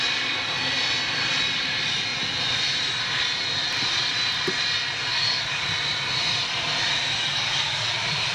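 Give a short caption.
Jet engines of a taxiing Boeing 757 airliner at low thrust: a steady rush with a high whine, its tone slowly sweeping as the aircraft moves.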